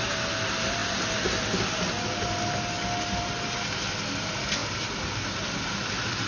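Straw mushrooms and egg frying in a steel wok over a gas burner: a steady sizzling hiss as a spatula stirs them, with one sharp click about four and a half seconds in.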